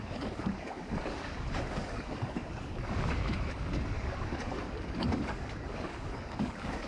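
Wind buffeting the microphone while choppy water slaps against the hull of a small fishing boat, an uneven rush with irregular low thumps.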